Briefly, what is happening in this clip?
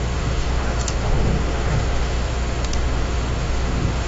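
A few faint computer mouse clicks, some in quick pairs, spread over near-silent room tone.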